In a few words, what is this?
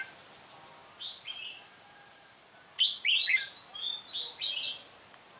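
songbird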